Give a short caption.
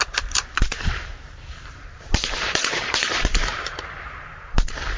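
.22 LR rifle shots from several shooters firing on their own timing: more than a dozen sharp cracks at uneven intervals, some close together.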